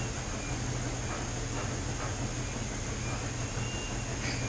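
Steady hum and rumble of household machines running, the washer, dryer and 3D printer, with a few faint short high whines.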